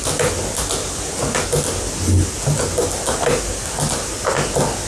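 Calculator keys being pressed: about a dozen light, irregularly spaced clicks as a multiplication is keyed in.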